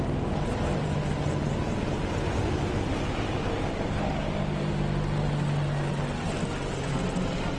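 Several AH-64 Apache attack helicopters flying low overhead in formation: steady, loud rotor and turbine noise, with a low drone that is strongest about halfway through.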